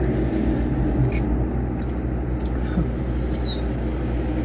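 Steady low rumble of a car idling, heard from inside the cabin. A few faint clicks and a short high chirp near the end sit on top of it.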